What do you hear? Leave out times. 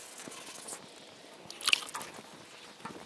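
Wet sanding: sandpaper on a hand sanding pad scrubbing steadily over the wet primer of a 1950 Chevy truck fender, a final blocking pass to get the panel straight. A few short sharp knocks stand out.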